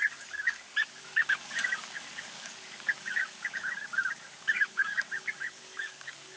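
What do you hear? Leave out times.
European bee-eaters calling over and over: many short, rolling trilled calls in quick succession, several birds overlapping, over a faint low steady hum.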